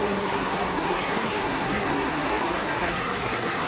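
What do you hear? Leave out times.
Small light helicopter flying past overhead: a steady rotor-and-engine drone whose pitch shifts slowly as it moves across the sky, over the hiss of rain.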